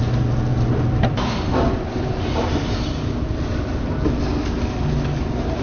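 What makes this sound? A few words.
machine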